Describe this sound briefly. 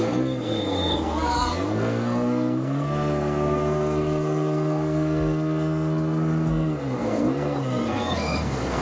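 A speedboat's outboard motor revving under way, its pitch surging up and down.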